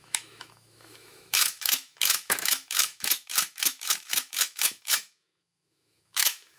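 Mossberg 590 Shockwave 12-gauge pump-action shotgun being racked rapidly, the slide clacking back and forth in a fast run of about fourteen sharp clacks, then a single clack a second later. The action is cycling loaded buckshot shells through to test a newly fitted cartridge stop and interrupter, and it feeds without a hitch.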